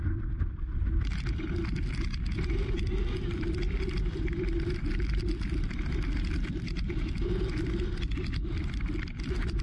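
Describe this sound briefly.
Hurricane-force wind buffeting the microphone with a loud, continuous low rumble, mixed with the hiss of driving rain.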